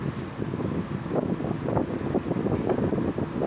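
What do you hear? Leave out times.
Blackboard duster rubbing across a chalkboard, wiping off chalk writing in a run of scrubbing strokes.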